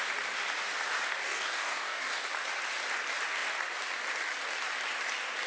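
Audience applauding, many hands clapping in a steady, dense ovation.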